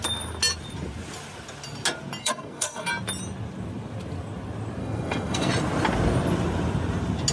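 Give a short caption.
Steel hand tools clinking and tapping against a heavy truck's front axle parts: sharp metallic taps come scattered.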